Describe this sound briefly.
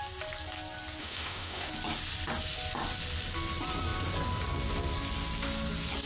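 Shallots, green chillies, ginger, curry leaves and garlic sizzling in hot oil in a metal kadai, with a metal spoon scraping and clicking against the pan as they are stirred.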